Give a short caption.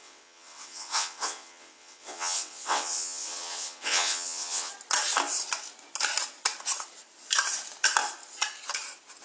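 A steel spoon tapping and scraping rice out of a plastic bowl into a steel pot of milk.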